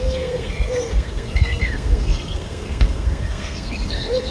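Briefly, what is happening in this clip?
Outdoor birdsong: several small birds chirping and trilling.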